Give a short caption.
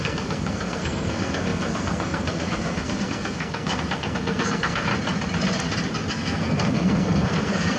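Heavy diesel engines of hydraulic excavators and dump trucks running together while the excavators dig and load, swelling louder now and then.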